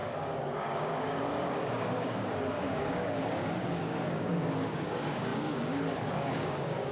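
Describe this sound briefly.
Semi-late model dirt race cars with V8 engines running at racing speed around a dirt oval, loud and continuous.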